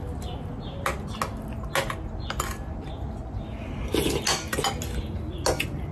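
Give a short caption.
Kitchen utensils and dishes clinking and knocking.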